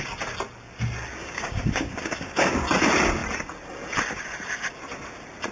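Handling noise from a handheld camera being moved: rustling and a few light knocks, with a louder rustle about two and a half seconds in.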